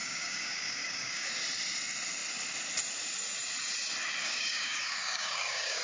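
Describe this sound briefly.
MW44 micro jet turbine of an Opus V-Jet radio-controlled model jet whining at take-off power as the model rolls down the runway and climbs away.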